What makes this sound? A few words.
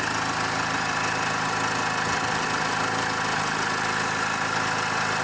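diesel engine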